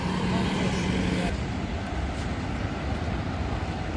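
City road traffic: a car drives past over a steady wash of engine and tyre noise.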